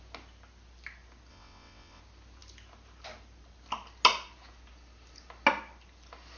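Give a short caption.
Metal utensils clicking and scraping against a glass baking dish as a layered cake is cut and served, with a fork tapping a plate. Scattered light taps.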